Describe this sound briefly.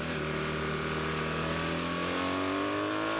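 Vintage BMW flat-twin racing motorcycle engine under hard acceleration.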